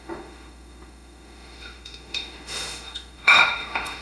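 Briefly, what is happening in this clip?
A few faint clicks and rustles.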